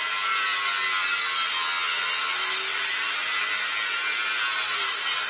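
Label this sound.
angle grinder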